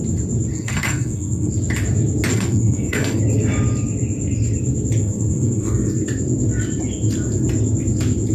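A cat chewing a rat, with irregular sharp cracks and crunches, the loudest about a second in and again about three seconds in. A steady high insect trill, like crickets, runs underneath.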